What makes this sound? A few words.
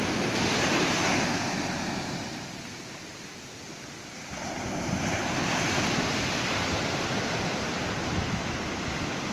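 ocean waves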